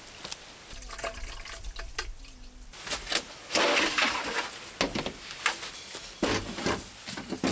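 Water running into a plastic water container, then a series of knocks and rustling as camping gear and a folding table are handled.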